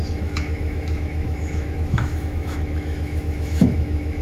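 Screwdriver tips scraping and clicking against the plastic tank and rubber seal of a backpack sprayer as a seal is worked into its opening: a few short sharp ticks, the loudest about three and a half seconds in, over a steady low hum.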